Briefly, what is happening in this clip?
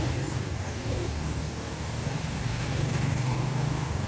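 Road traffic.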